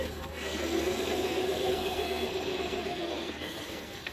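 An electric power tool's motor starts about half a second in, runs at a steady high-pitched whine, and winds down with a falling pitch near the end. A low steady hum runs underneath.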